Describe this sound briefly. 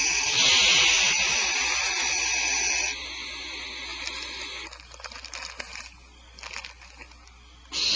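Barn owl nestlings hissing.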